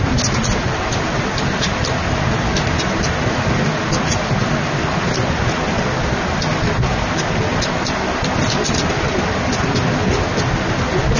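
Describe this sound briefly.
Close-miked mouth sounds of a person eating: chewing, with irregular sharp clicks and smacks.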